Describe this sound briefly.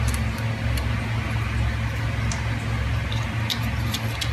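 Scattered small clicks and ticks of a hex driver turning bolts and handling a carbon-fibre quadcopter frame, irregular and sparse, over a steady low hum.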